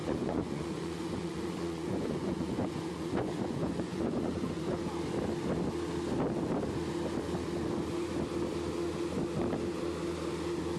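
Fishing party boat's engine running steadily at cruising speed, a constant drone with the wake churning behind and wind buffeting the microphone.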